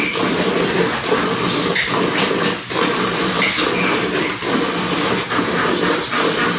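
Milk squirting by hand from a cow's teat into a pail that is already partly full, a steady run of swishing streams.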